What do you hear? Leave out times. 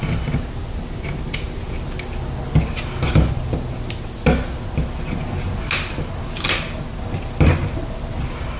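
Small scissors snipping now and then, along with light clicks of foam adhesive dimensionals and paper pieces being handled. About a dozen short, sharp snips and clicks come at irregular intervals.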